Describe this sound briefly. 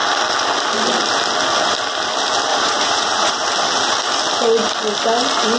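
Chopped colocasia leaves with boiled peanuts and black peas sizzling in hot coconut oil in an iron kadhai, a steady frying hiss.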